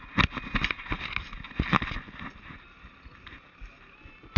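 Water sloshing against the hull of a small fishing boat, with irregular knocks and thumps.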